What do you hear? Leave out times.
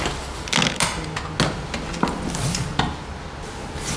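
A run of short clicks and knocks as a briefcase is opened and bundles of paper envelopes are handled and tossed onto a wooden table.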